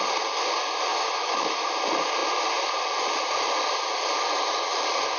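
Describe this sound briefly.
Panasonic RF-562 portable radio's speaker giving a steady hiss of static as its tuning knob is turned between stations.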